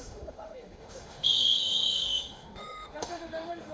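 A referee's whistle blown once, a single steady shrill blast about a second long in the middle, over the chatter of players and spectators. A brief, fainter second tone follows just after.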